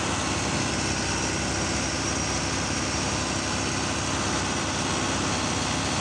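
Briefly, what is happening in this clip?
Case 2140 tractor running steadily under load while powering a vine sweeper's spinning brushes and a Taarup mulcher.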